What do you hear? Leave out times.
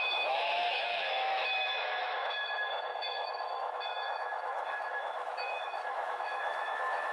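Model train running past close by: a model steam locomotive and a string of flatcars rolling over the track with a steady, dense running noise. Thin high tones come and go over it throughout.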